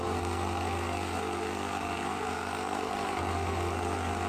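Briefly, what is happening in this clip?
Coffee machine brewing, its pump running with a steady mechanical hum as coffee streams into a glass of milk.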